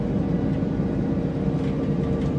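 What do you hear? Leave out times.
Scania L113CRL bus's rear-mounted 11-litre six-cylinder diesel engine, heard from inside the passenger cabin while the bus is under way.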